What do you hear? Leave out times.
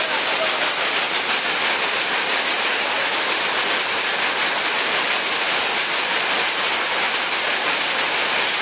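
A shed full of power looms all running at once: a loud, steady, dense mechanical clatter with no pauses.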